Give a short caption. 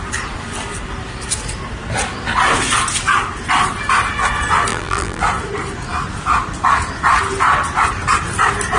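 Doberman barking at a monkey while guarding.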